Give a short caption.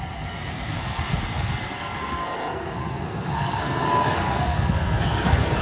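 Jet airliner taking off, engines at full thrust.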